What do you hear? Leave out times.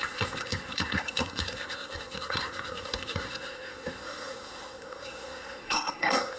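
Wooden chopsticks beating eggs in a small ceramic ramekin.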